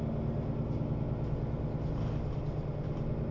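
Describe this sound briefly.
Mercedes-Benz O 530 Citaro Facelift city bus under way, its diesel engine running steadily.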